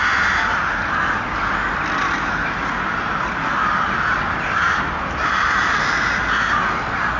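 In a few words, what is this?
crow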